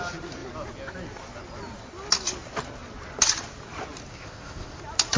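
Longswords striking in a sparring exchange: a sharp clack about two seconds in, another about a second later, and a quick run of two or three clacks near the end.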